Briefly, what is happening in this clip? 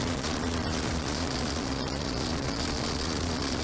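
Electric motor and propeller hum of a small FPV drone, heard from its own onboard camera: one steady tone whose pitch drifts slightly up and down with throttle, over a constant rush of wind on the microphone.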